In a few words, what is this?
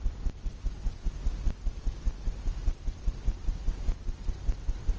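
room noise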